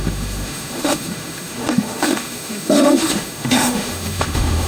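Sliced onions sizzling in oil in a large aluminium pot while a metal ladle stirs them, scraping and knocking against the pot in several sharp clinks, the sharpest about two seconds in.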